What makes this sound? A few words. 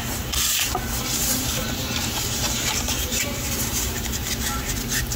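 trading cards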